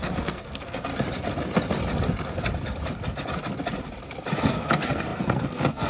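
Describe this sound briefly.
Battery-powered ride-on toy car (Power Wheels Halo Warthog) driving over a dirt path: its electric drive motors and gearboxes whine while the plastic wheels rumble and crunch over dirt and small stones.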